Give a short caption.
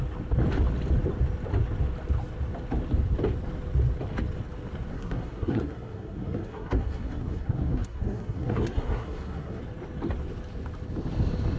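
Wind buffeting the microphone, with water lapping and knocking against a boat hull and a faint steady hum underneath.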